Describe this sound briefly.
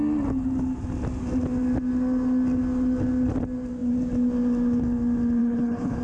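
Sport motorcycle engine under way, heard from the rider's seat.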